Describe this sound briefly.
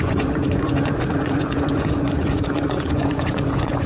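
A pot of soup bubbling at the boil over an open fire, with fine crackling throughout and a steady low hum underneath.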